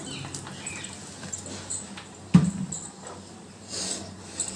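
Hot oil in a wok sizzling faintly with scattered small crackles, and one louder, short sound about two and a half seconds in.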